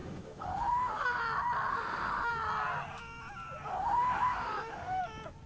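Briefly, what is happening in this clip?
Voices screaming, wavering high cries in two long stretches.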